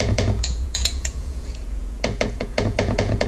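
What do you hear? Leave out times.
Metal spoon scraping and clinking against the inside of a glass jar of pesto, in quick runs of clicks.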